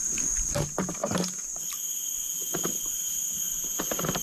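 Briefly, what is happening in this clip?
Steady high-pitched shrilling of insects, crickets, with scattered knocks and some sloshing of water.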